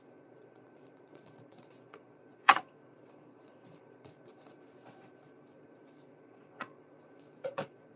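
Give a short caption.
Kitchen handling sounds: scattered sharp knocks and clinks of things being picked up and set down.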